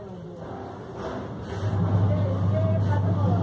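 Voices talking in the background. About halfway through, a steady low hum sets in, like an engine running, and becomes the loudest sound.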